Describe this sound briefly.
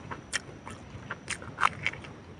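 Close-up mukbang eating sounds: crunchy bites into raw king chillies and chewing of fried noodles, with many small sharp clicks from the mouth.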